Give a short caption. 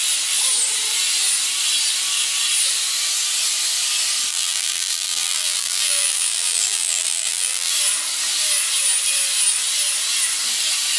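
Small electric angle grinder running continuously with its disc pressed against wood, grinding and smoothing the curved surface of a wooden stair volute: a steady high hiss of abrasion over a constant motor whine.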